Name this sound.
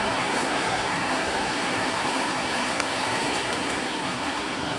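ocean waves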